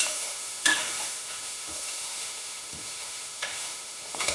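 Long beans and vegetables sizzling in a grey stone-coated wok as a wooden spatula stirs and tosses them, with sharp knocks and scrapes of the spatula against the pan about a second in and again near the end.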